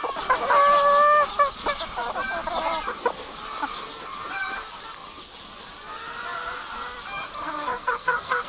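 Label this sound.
chicken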